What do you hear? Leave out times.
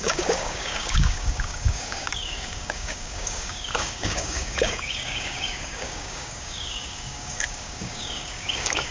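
Kayak being paddled: the paddle splashes and drips, with a few sharp knocks of the paddle against the plastic hull.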